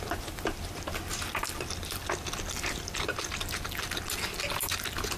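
Close-miked eating sounds of people chewing curry fried rice: many small, irregular mouth clicks and light taps of chopsticks and a wooden spoon.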